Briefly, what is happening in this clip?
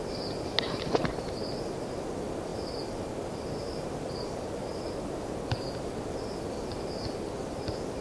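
Night-time ambience of chirping insects.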